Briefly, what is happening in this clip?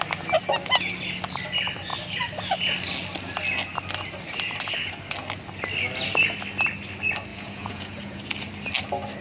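Parrots chattering while they feed, with many short, high calls scattered through, and a few sharp clicks.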